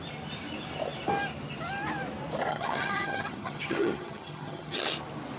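Long-tailed macaques calling: several short, squeaky calls that rise and fall in pitch. About five seconds in comes a short harsh burst, the loudest sound.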